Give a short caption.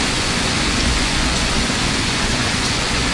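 Steady rushing noise with no distinct events, heaviest in the low rumble.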